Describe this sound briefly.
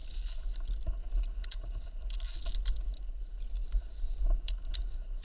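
Climbing rope being pulled through a metal rope ascender and pulley in repeated strokes.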